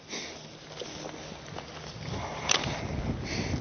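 Footsteps and rustling, with one sharp snap about two-thirds of the way through: long-handled loppers cutting back a branch of a young cherry tree.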